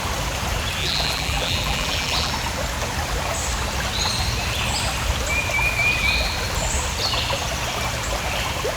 Soundscapes > Nature
r20 babbling brook, birdies, morning dove
Babbling creek in my woods. Birdies chatting. Morning Dove. North Georgia, United States. Spring. Recorded on April 7th, 2025 with iPhone 11, version 16.2 using Voice Memos application. No additional microphones, mufflers, or devices. No modifications or edits. Pure sound. Pure nature.
stream, dove, brids, field-recording, woods, relaxing